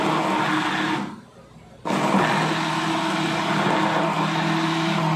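Handheld stick blender running in a jug of carrot juice, blending carrots. It winds down about a second in, pauses briefly, then starts again abruptly and runs steadily.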